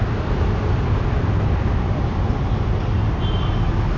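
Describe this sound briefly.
Busy street traffic of motorbikes and cars, a steady low rumble, with short horn beeps.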